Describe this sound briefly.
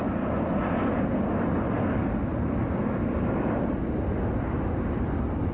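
Airliner's engines running loud as it passes on the runway.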